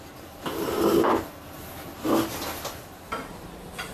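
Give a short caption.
Dishes being set down on a wooden dining table: about half a dozen clinks and knocks.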